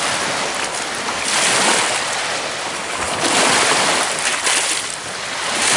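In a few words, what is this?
waves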